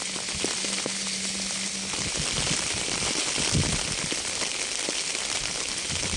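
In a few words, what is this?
rain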